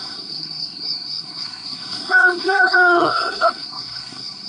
walk through high grass, far away train, birds, winds ...
Maribor, Slovenia, 23 May 2014